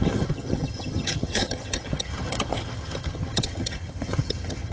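Small mounting hardware and the plastic bracket being handled by hand: scattered sharp clicks and light knocks, the loudest about one and a half and three and a half seconds in.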